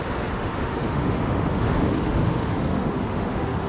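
Ocean surf breaking and washing up the sand around the listener, a steady rushing, with some wind on the microphone.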